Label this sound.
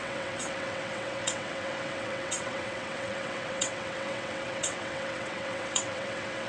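computer mouse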